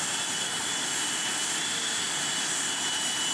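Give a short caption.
Blue Angels F/A-18 Hornet jet engines taxiing at low power: a loud, steady turbine whine with two high tones over a rushing roar.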